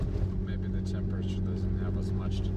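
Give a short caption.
Toyota Land Cruiser engine and tyre noise heard from inside the cab while driving on a dirt road.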